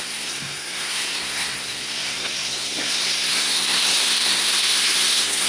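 Leafy rustling and swishing of a large bundle of freshly cut green fodder stalks carried on a man's back, the leaves brushing against each other and along the brick floor. The rustle grows louder about three seconds in as the bundle passes close by.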